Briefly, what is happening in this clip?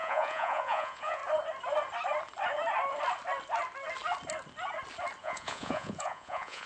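A pack of beagles baying and yelping together in full cry on a scent line, many overlapping calls, fading gradually as the pack moves away.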